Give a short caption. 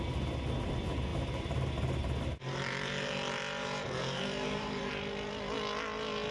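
Off-road race trucks' engines revving hard and accelerating across sand, pitch climbing and dropping with throttle and gear changes. The sound cuts abruptly from one run to the next several times.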